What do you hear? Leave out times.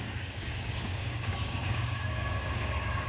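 Union Pacific double-stack container freight train rolling past close by.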